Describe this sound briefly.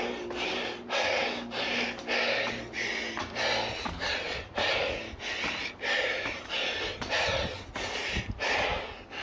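A man breathing hard and fast from the exertion of climbing a long, steep flight of steel stairs, one loud breath after another at an even pace.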